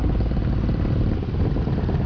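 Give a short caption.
Motorcycle engine running steadily while riding, with road and wind noise.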